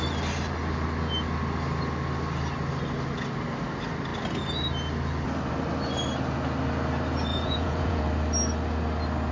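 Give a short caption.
LiuGong B160C crawler bulldozer's diesel engine running steadily under load while pushing rock fill, a deep even hum with scattered light clicks.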